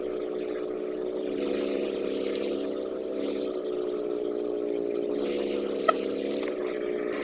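A steady low hum whose pitch wavers slowly, with one sharp click about five and a half seconds in.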